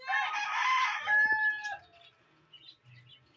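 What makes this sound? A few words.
rooster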